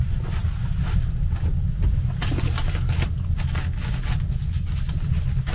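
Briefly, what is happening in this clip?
Plastic sheeting crinkling and rustling in irregular bursts as it is pulled and tucked along a ceiling beam, over a steady low rumble.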